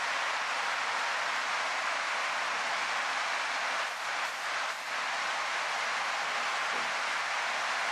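A loud, steady rushing hiss that holds even throughout, dipping briefly twice around three and a half and four and a half seconds in.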